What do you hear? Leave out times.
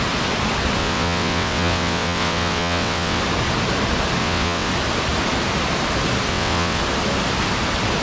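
Waterfall pouring down: a steady, loud, unbroken rush of falling water.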